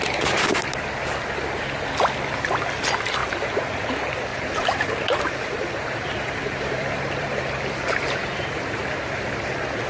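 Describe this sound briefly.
Shallow creek water running steadily at the bank.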